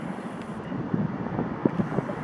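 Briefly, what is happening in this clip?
Outdoor street ambience: wind rumbling on a handheld camera's microphone over the noise of street traffic.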